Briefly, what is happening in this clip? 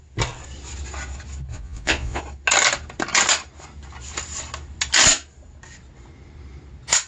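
Sharp metallic clacks and clicks of a Remington 870 DM 12-gauge pump-action shotgun being handled, with its detachable magazine being seated and its pump action worked. About a dozen separate clacks.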